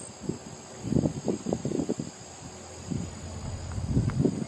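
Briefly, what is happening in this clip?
A steady high-pitched insect chorus, with short, irregular low bumps and rustles throughout.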